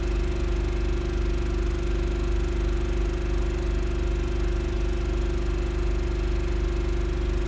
Maribor, Studenci station - train engines
train engine ideling, freight train is passing by
Maribor, Slovenia, 30 May